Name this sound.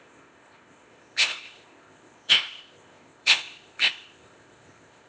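parakeet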